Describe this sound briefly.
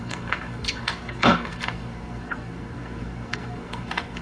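Clicks and clacks of a Umarex 40XP CO2 BB pistol being handled.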